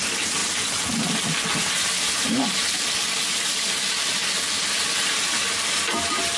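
Masala-coated anchovies (nethili) sizzling steadily as they shallow-fry in oil in a wide pan, turning crisp, while a flat spatula turns them over. A single sharp tap comes about five and a half seconds in.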